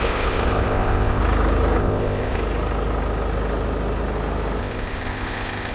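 An engine idling steadily. A higher rushing noise fades away about half a second in.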